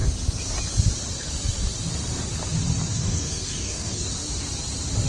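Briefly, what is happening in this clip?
Outdoor ambience: a steady, even background hiss.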